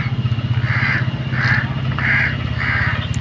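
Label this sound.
crow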